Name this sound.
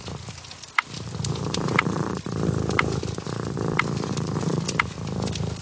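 cat purr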